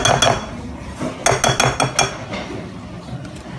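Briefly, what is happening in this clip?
Metal spoon stirring and beating a thick Milo paste in a bowl, clicking and clinking against the bowl's side. Light scraping clicks.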